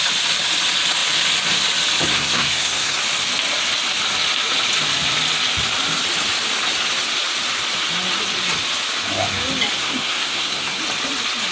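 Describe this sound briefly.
Chicken pieces, simmered in spices beforehand, frying in hot oil in a pan: a steady sizzle.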